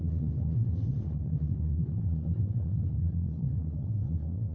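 Berlin S-Bahn class 485 electric train heard from on board: a steady low rumble of the wheels and running gear while it moves, easing off slightly near the end.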